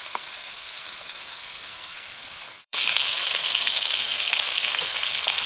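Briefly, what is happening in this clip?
A whole fish frying in hot oil in a wok.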